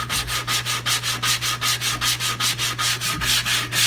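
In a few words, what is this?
hand sanding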